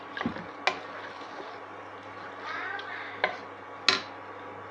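Wooden spatula stirring chicken in thick masala inside an aluminium pressure cooker, with a few sharp knocks of the spatula against the pot, the loudest about four seconds in.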